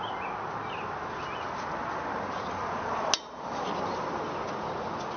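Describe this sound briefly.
Birds chirping over a steady background hiss.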